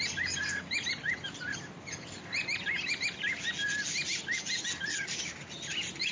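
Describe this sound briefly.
A flock of budgerigars chattering continuously, many quick, overlapping chirps and warbles running without a break.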